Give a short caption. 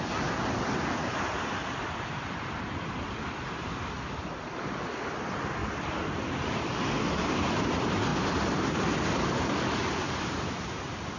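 Ocean surf breaking and washing up the beach in a continuous roar of white water.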